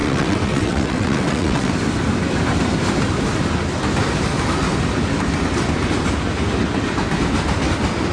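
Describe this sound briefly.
A Pan Am Railways freight train's boxcars and lumber cars rolling past at steady speed: a continuous low rumble with the clatter of steel wheels over the rail joints.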